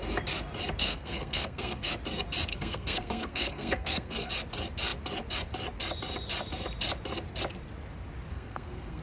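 Ice being shaved for a baraf gola, scraped across a blade in quick rhythmic strokes, about three to four a second, stopping about seven seconds in.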